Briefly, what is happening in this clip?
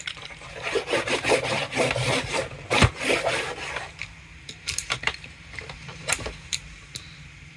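Plastic pen of a toddler's magnetic drawing board tapping and scribbling on the screen: irregular sharp clicks.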